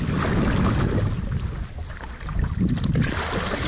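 Double-bladed paddle strokes swishing and splashing in lake water beside an inflatable packraft, swelling twice, with wind buffeting the microphone.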